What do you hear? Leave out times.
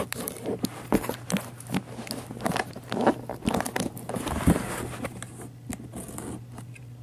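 Packing tape on a cardboard box being slit with a folding knife and torn open: irregular scraping, tearing and crinkling, with sharp knocks of handled cardboard.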